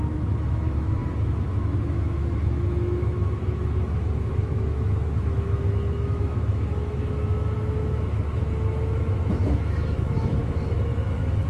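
Electric commuter train running, heard from inside the car: a steady low rumble of wheels on the track, with the traction motor's whine rising slowly in pitch as the train accelerates.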